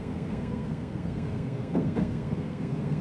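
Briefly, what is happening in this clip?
Diesel railcar running along the track, heard from inside the cab: a steady engine and wheel rumble with occasional clicks as the wheels cross rail joints and points.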